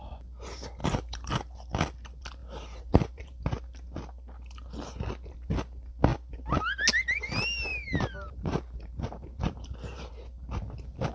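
Close-up crunching and chewing of pickled radish cubes (chicken-mu), with many sharp crisp bites. A short pitched sound that rises and then falls comes a little past halfway.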